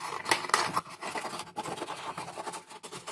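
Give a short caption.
Electric motor and propeller of a small foam RC warbird running steadily as the model taxis off down the road.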